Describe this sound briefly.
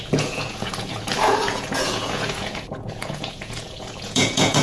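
A metal ladle stirring and scraping through simmering, watery chopped tomatoes in a metal wok, with soft bubbling.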